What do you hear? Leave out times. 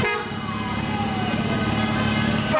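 Motorcycle engines running at slow parade pace, with a siren wailing up and down several times over them and horns sounding in held notes.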